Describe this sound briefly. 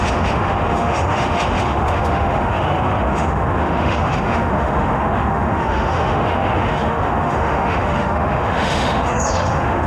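Yellow-billed magpies calling, with short high chirps from smaller birds, over a steady background hiss.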